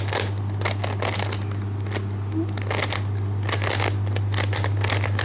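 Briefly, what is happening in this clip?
2014 Shengshou plastic 3x3 speed cube being turned fast during a timed solve: rapid runs of clicking and clacking as the layers snap around, broken by short pauses, over a steady low hum.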